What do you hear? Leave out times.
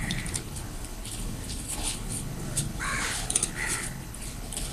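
Spoon stirring and pressing thick blended raw-mango pulp through a plastic strainer: soft wet scraping with a few sharp clicks of the spoon against the strainer.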